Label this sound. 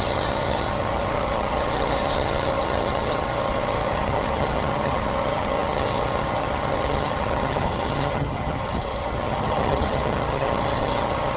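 generator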